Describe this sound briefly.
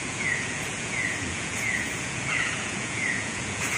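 Night jungle ambience.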